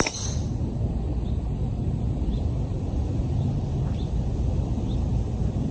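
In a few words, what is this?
golf drive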